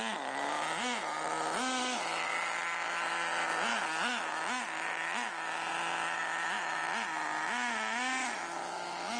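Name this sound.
RC nitro engine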